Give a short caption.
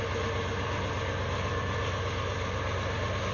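Two GE AC4400CW diesel locomotives passing as rear distributed-power units on a freight train. Their engines drone steadily in a loud, low hum, mixed with wheel and rail noise.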